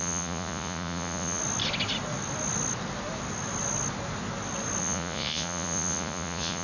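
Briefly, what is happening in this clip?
South African wetland ambience.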